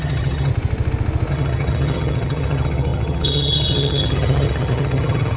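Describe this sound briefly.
KTM RC 390's single-cylinder engine running as the motorcycle is ridden through traffic, a steady low rumble with wind and road noise.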